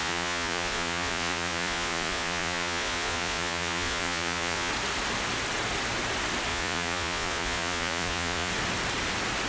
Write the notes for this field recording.
Sounds from the artificial waterfall at 601 Lex Ave - recorded at the sunken plaza level.